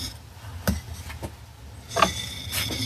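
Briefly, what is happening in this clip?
The blade of a Cattaraugus 225 Quartermaster knife is drawn in slow, gritty strokes across a sharpening stone, with short pauses between strokes and a few sharp clicks.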